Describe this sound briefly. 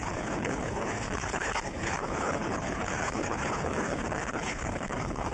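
Steady, loud wind rush buffeting the microphone of a camera worn by an inline skater moving at speed, mixed with the rolling rumble of skate wheels on asphalt.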